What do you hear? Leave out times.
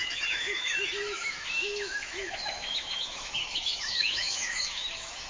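Forest bird chorus: many birds chirping and trilling at once, with a few short low calls repeated in twos and threes.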